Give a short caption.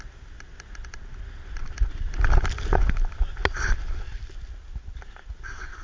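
Snowboard riding through deep powder, with wind buffeting a body-mounted camera's microphone.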